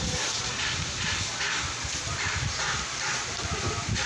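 Wooden pencil scratching on notebook paper in short strokes, about two a second, with dull low thuds underneath.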